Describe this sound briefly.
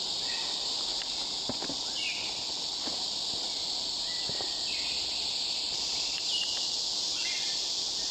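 Forest night ambience.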